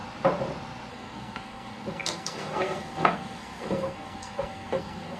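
Irregular metal clinks and knocks as a Power Smart DB7659A snowblower's friction wheel assembly and its shaft are handled and worked into place in the drive housing, about ten sharp knocks spread unevenly over the few seconds.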